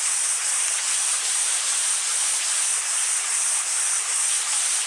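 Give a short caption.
Steady rushing of water in a rocky mountain stream, an even hiss with a bright high edge.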